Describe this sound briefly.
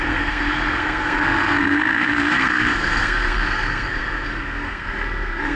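A motocross bike engine, heard up close from onboard the bike, revs up and eases off over and over as it is ridden around a dirt track.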